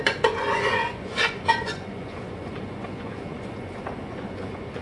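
A spoon scraping and clinking against a cooking pot while saucy chicken pieces are spooned out, a quick run of clinks with short ringing for about two seconds, then only faint kitchen background.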